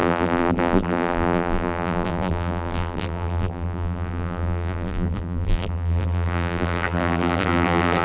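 Car engine and road noise heard from inside the cabin while driving, with a few faint clicks; the engine's pitch climbs in the last few seconds as the car accelerates.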